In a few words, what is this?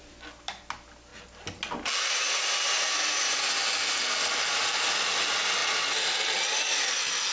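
chain mortiser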